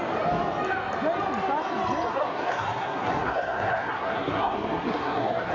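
Basketball bouncing on a hardwood gym floor during play, under the steady talk and shouts of many spectators and players echoing in the gymnasium.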